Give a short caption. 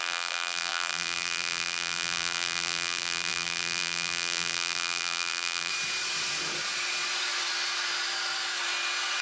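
Vacuum cleaner running steadily while a DeWalt cordless drill bores a pilot hole into a wooden wall stud.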